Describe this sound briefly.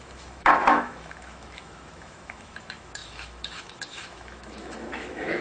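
Two puppies eating solid food from bowls: small, irregular clicks and licks of teeth and tongues against the bowls.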